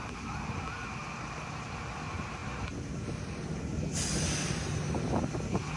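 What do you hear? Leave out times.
Train at a station platform.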